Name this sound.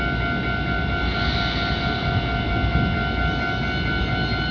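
electric train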